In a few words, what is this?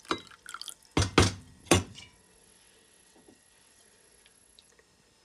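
pouring liquid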